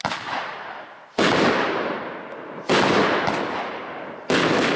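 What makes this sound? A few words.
firework barrage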